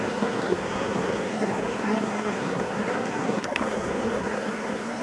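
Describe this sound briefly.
Water trickling and running steadily through a beaver dam, an even rushing trickle with an occasional faint click.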